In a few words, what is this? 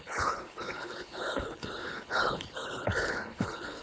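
breathing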